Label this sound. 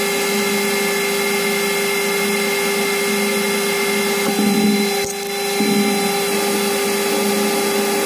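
lathe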